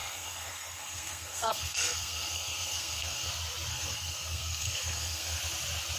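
Hot oil sizzling steadily around gram-flour-coated bottle-gourd koftas deep-frying in a kadai, with the stir and scrape of a ladle turning them. Two sharp knocks come about one and a half seconds in.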